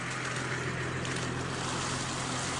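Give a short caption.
A steady low motor hum under a rushing noise.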